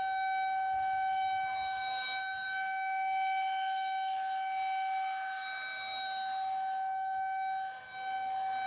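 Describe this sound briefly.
Federal Signal 2001-SRNB rotating electromechanical warning siren sounding a steady single-pitch tone during a monthly test. Its loudness swells and dips as the horn rotates.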